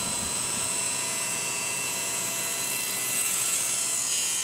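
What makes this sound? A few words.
table saw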